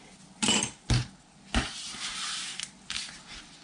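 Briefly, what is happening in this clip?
Paper and cardstock handled on a craft table: a few short, sharp taps and crinkles.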